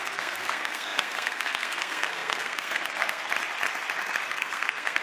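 Audience applauding after a dance performance: many hands clapping at once in a dense, steady clatter.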